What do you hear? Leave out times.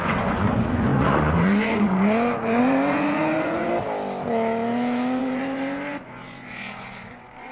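Rally cars passing at speed on a snow stage, engines revving hard and rising and falling in pitch through gear changes.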